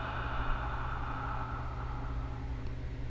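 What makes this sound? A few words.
sigh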